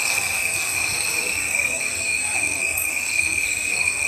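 Insects chirring steadily, several high-pitched trills sounding together without a break. A single sharp click at the very start.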